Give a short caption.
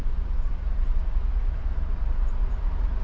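Car engine idling, a steady low hum heard from inside the parked car.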